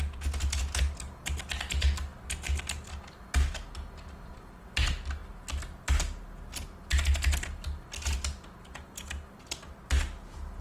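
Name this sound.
keyboard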